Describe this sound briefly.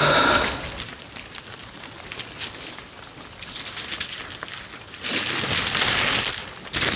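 Large sheet of plastic film rustling and crinkling as it is dragged and unfolded over the ground, in several bursts.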